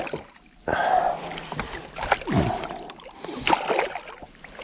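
Water splashing in irregular bursts as a hooked giant snakehead thrashes at the surface beside a kayak.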